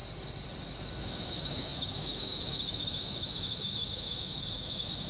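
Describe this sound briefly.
Train moving past with a loud, high-pitched wheel squeal in two steady tones over the rumble of the wheels.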